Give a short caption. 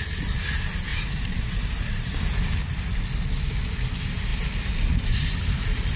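Sopes and a fat-fried quesadilla sizzling on a hot flat griddle, a steady hiss with scattered small crackles, over a constant low rumble.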